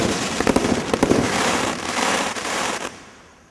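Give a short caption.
Stealth 'Midnight' 107-shot firework cake firing in volleys, each a rapid run of launch thumps and loud bangs of bursting shells, with short pauses between them.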